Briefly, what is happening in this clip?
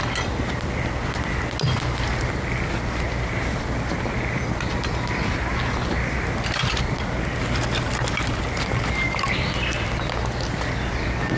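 Small campfire of split wood crackling, with scattered sharp pops and clicks, and now and then the knock of split sticks being laid onto the fire.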